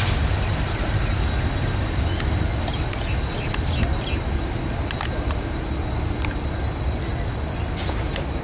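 NR and AN class diesel-electric locomotives running as a light engine, a steady low engine rumble easing slightly as they move away. Scattered short high chirps and clicks sound over it.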